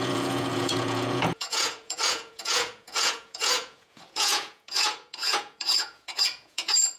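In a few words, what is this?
blacksmithing tools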